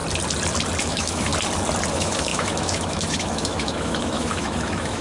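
Water spraying from a hand-held wand tip onto wet stone patio tile and splashing along the grout lines: a steady hiss with many small splashes. It is a water test of the tile grout to find where rain leaks through.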